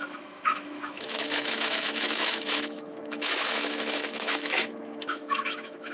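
Large plastic bag of breakfast cereal crinkling and rustling as it is handled, in two spells of a second or more each, ending with a sharp tap. A steady low hum runs underneath.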